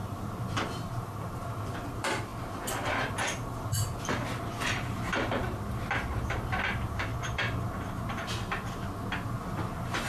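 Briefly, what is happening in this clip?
Irregular knocks, clicks and clattering from air conditioner installation work: tools and parts being handled.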